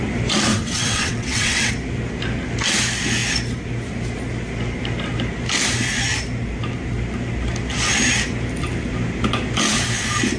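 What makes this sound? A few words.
power driver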